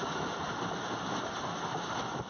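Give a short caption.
Passenger train running at speed, heard from an open carriage doorway.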